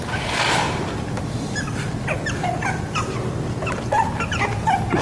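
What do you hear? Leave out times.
Newborn puppies giving many short, high squeaks and whimpers while nursing from their mother.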